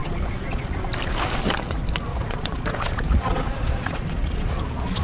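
Wet mud squelching and lightly splashing as it is stepped in and handled, with scattered sharp clicks over a low rumble.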